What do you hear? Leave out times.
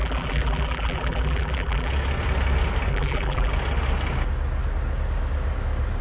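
Diesel engines of parked semi trucks idling in a steady low rumble, mixed with the chatter of a crowd.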